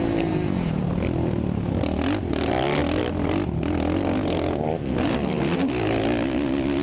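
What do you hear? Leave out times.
Sport ATV engine revving hard and easing off again and again as it is ridden around a motocross track, its pitch rising and falling with the throttle and gear changes, heard from on board.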